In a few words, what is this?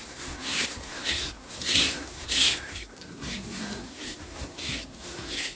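grooming brush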